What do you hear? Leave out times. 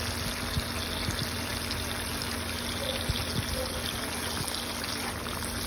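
Thick seafood-boil sauce bubbling hard in a pan, a steady sputtering hiss broken by a few sharp pops.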